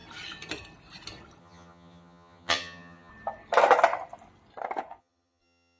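Modaks frying in ghee sizzle softly while a steel slotted spoon scoops them out, with small clinks. A ringing steel clink comes a little before three seconds in, then a louder clatter at about four seconds and a smaller one near five. The sound stops abruptly after about five seconds.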